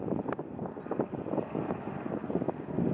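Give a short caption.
Rotor and engine noise of a UH-60 Black Hawk helicopter flying overhead, mixed with wind buffeting the microphone in uneven gusts.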